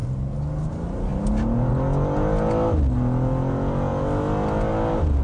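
BMW M2 G87's twin-turbo inline-six under full acceleration, heard from inside the cabin: the revs climb steadily, drop sharply at an upshift of the eight-speed torque-converter automatic about two and a half seconds in, then climb again through the next gear before another upshift near the end.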